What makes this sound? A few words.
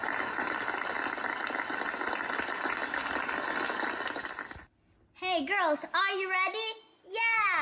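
crowd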